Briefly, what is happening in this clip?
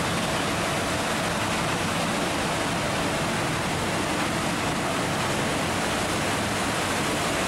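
Steady rushing noise with a faint underlying hum, unchanging throughout: wind and machinery noise on the open deck of a moving cruise ship.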